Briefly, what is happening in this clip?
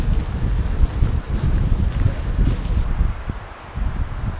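Wind buffeting the microphone.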